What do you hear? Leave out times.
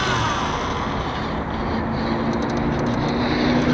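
Water rushing along a radio-controlled model yacht's hull and wind on the onboard camera's microphone, a steady hiss.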